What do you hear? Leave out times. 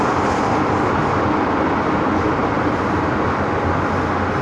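MTR M-Train electric multiple unit running at speed, heard from inside the passenger saloon: a steady rumble and rush of wheels on rail, with a faint high-pitched whine through most of it.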